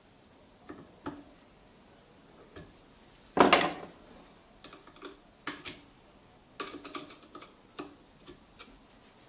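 Scattered metallic clicks and knocks of a hand tool and small steel parts being handled on the bandsaw's blade-guide bearing block in a bench vise, with a louder clatter about three and a half seconds in.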